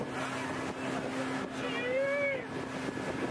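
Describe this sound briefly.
Outboard-powered motorboat running at speed: a steady engine drone under the rush of wind and water, with wind buffeting the microphone.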